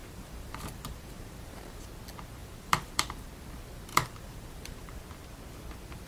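Small clicks and ticks of screws being driven with a screwdriver into a 2.5-inch hard drive's metal mounting bracket, with three sharper clicks a little past the middle.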